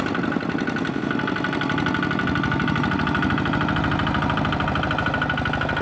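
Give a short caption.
Kubota RT140 walking tractor's single-cylinder diesel engine chugging steadily under load as it hauls a trailer through a soft field.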